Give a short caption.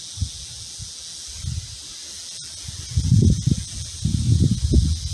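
Outdoor field ambience: a steady high hiss of summer insects from the trees, broken by clusters of loud, low, irregular rumbles of wind buffeting the microphone, with quieter stretches in between.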